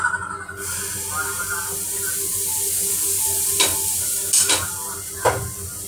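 Pancake batter sizzling in a hot frying pan, the hiss starting abruptly about half a second in and fading near the end. Several sharp clinks of a spoon against the bowl and pan come in the second half.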